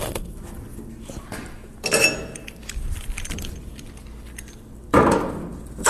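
Sheet-steel floor pan and locking pliers clanking against a Triumph Spitfire's steel body shell as the panel is clamped in place for a mock-up fit. A ringing metallic rattle comes about one and a half seconds in, then two sharp clanks about a second apart near the end, the second one the loudest.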